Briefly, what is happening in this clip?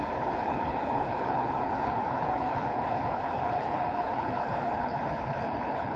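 Long freight train of powder tank wagons approaching and rolling past, a steady rumble of wheels on rail.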